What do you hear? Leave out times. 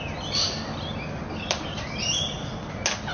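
Sulphur-crested cockatoos clicking as they work at seed with their beaks.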